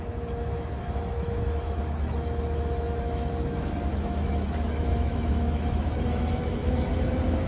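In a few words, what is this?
freight train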